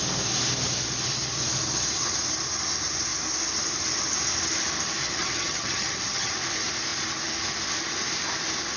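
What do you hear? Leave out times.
CNC vertical machining centre (VMC) cutting metal under flood coolant.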